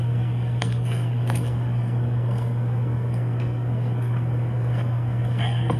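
A steady low hum with a few faint clicks and a brief rustle: a trading card being handled and slipped into a clear plastic card holder.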